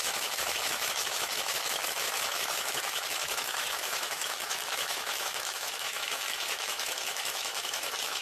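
Ice cubes rattling hard inside a metal three-piece cocktail shaker as a cocktail is shaken vigorously: a fast, continuous clatter of ice against the shaker walls.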